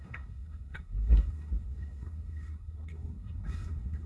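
A person chewing a mouthful of breaded chicken sandwich, with scattered small wet mouth clicks. There is a short low thump about a second in.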